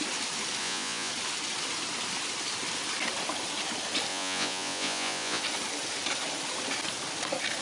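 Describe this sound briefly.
Wood cooking fire hissing steadily and crackling.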